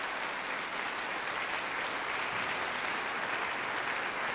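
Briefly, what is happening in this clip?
A large congregation applauding steadily: many people clapping at once in a standing ovation, with sustained, even applause.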